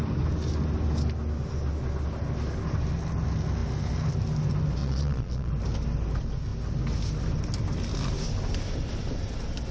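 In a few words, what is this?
car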